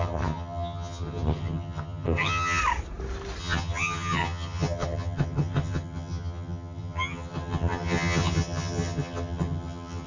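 Cat meowing: two short meows, each rising then falling in pitch, a little over a second apart, then a fainter third one. A few light knocks come between them.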